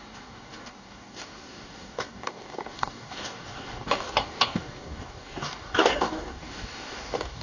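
Scattered light clicks and knocks at an irregular pace, with a denser cluster about five and a half seconds in.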